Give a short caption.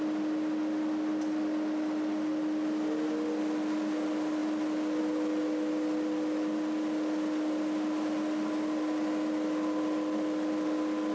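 Fan-driven fogging machine running with a steady electric hum made of several held tones.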